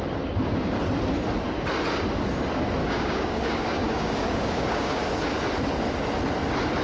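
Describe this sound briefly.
A Kintetsu 9820 series electric train running along an underground station platform: steady rolling noise with wheels clattering over rail joints, echoing in the enclosed station.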